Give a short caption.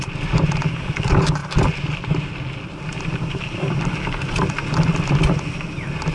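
Mountain bike ridden fast down dirt singletrack, heard from a camera mounted on the bike or rider: wind buffeting the microphone, tyre noise on the dirt, and frequent clicks and rattles from the bike as it goes over bumps and roots.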